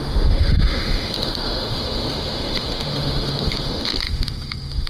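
Small campfire catching: toilet paper and thin twigs starting to burn, with scattered crackles and pops. A few low thumps about half a second in.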